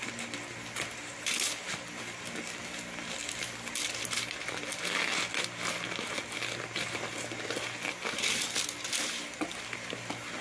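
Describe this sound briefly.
Bubble wrap and plastic packing tape crinkling and crackling as a parcel is handled and cut open with scissors, with many short sharp clicks and snips. A steady low hum runs underneath.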